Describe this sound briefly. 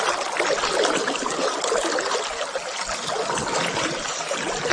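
South Platte River current running and trickling close by, a steady rush of moving water that swells a little louder a few times.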